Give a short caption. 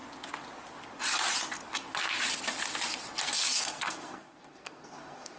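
A sheet of paper rustling and crinkling as it is handled.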